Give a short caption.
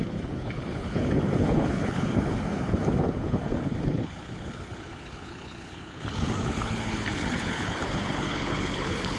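Wind buffeting the microphone in irregular low gusts.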